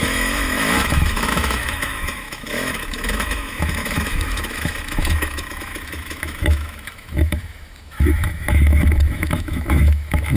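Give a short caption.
Dirt bike engine running along a rough trail, its revs rising and falling, with knocks from the bumpy ground.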